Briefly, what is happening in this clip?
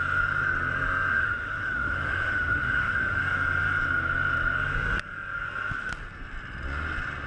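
Ski-Doo Tundra 250 LT snowmobile's two-stroke engine running under load through deep snow, its pitch rising and falling with the throttle.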